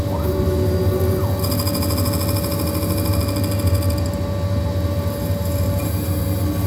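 CNC milling machine running, its spindle turning a white plastic workpiece against a fixed tool bit as on a lathe, with a steady hum and a steady whine. A higher buzzing comes in for a couple of seconds mid-way.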